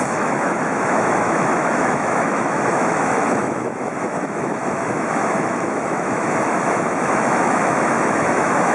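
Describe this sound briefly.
Steady loud rush of whitewater: river water pouring over a dam spillway and running through rapids.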